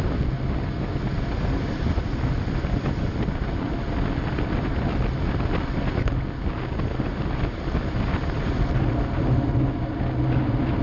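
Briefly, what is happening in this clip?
Motorcycle running at a steady cruising speed: a steady engine hum under wind rushing over the bike-mounted camera's microphone.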